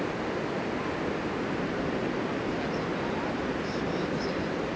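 Ocean surf breaking, a steady, even wash of noise.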